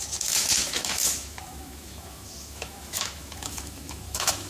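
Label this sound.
packaging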